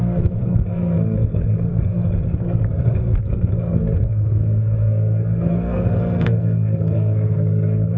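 Jet ski engine running at speed, a steady drone whose pitch shifts a few times as the throttle changes, with water spray hissing around it. A sharp hit sounds about two-thirds of the way through.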